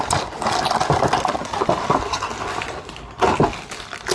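A small cardboard toy blind box being opened by hand: irregular clicks, crinkles and rustles of the packaging.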